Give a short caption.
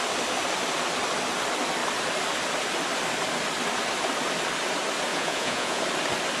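Steady rush of a shallow creek running over rocks.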